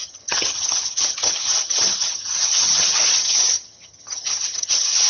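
Packaging being unwrapped from a bottle: irregular bursts of crinkling and rustling as the wrapping is pulled and crumpled, with a short pause about three and a half seconds in.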